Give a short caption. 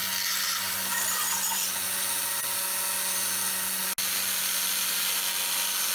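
CNC router spindle running with its cutter milling letters into a polycarbonate sheet: a steady hum with a high hiss.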